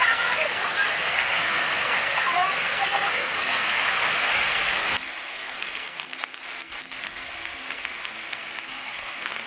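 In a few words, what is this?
rain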